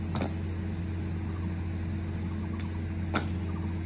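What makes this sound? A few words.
marching footsteps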